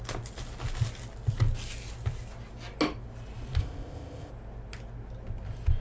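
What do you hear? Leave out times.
Foil wrapper of an SP Game Used hockey card pack crinkling and being torn open, with cardboard box handling: irregular sharp crinkles and rips.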